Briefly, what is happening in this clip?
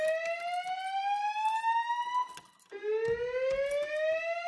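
Fire alarm speakers of a Notifier NFS2-3030 voice evacuation system sounding the slow whoop evacuation tone.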